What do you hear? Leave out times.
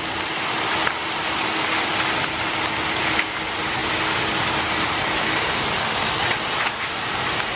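Steady, loud machinery noise with no clear rhythm, with a few brief sharp crackles from plastic sachets being torn open and handled.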